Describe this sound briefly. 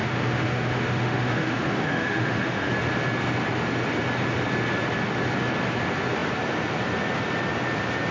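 Greaves Cotton 12-cylinder diesel generator set running loud and steady at about 1500 rpm under heavy load during a load test.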